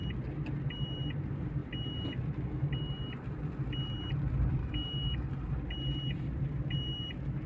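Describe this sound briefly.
Car interior while driving: steady engine and road rumble.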